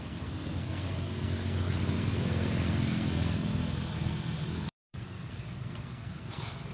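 Steady outdoor background noise with a low rumble that swells and fades over a few seconds, cutting out briefly about five seconds in.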